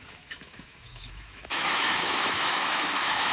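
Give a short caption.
Dried berries being sifted in a wooden-rimmed sieve.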